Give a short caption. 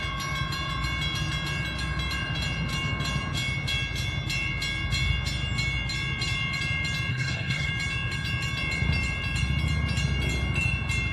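A steady high-pitched mechanical whine of several tones held together over a low rumble.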